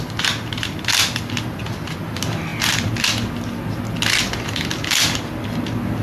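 Plastic layers of a shape-shifting twisty 3x3 puzzle cube being turned by hand. It gives about six sharp clacks at irregular intervals, with softer clicking and rattling between them.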